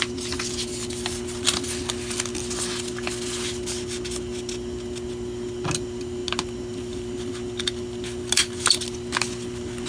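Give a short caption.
Small items and packaging being handled at a table while packing orders: scattered light clicks and taps.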